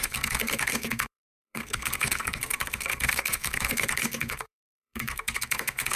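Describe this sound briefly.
Computer keyboard typing: fast runs of key clicks in several stretches broken by short pauses, timed to text being typed out on screen.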